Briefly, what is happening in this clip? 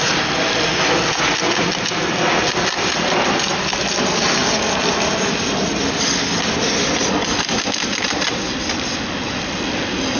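Model warships' BB cannons firing in a close-range exchange: dense rapid clicking and ticking of shots and BBs striking the hulls, over a steady hiss.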